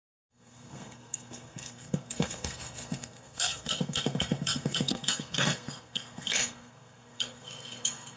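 A fork breaking into the flaky baked crust of a chicken pot pie on a ceramic plate: crackling pastry and a string of sharp clinks of metal on the plate, busiest and loudest in the middle.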